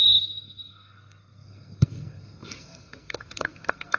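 Referee's whistle, one short blast at the start, signalling the penalty. About two seconds later comes a single sharp thud of the ball being kicked, followed by scattered shouts from onlookers.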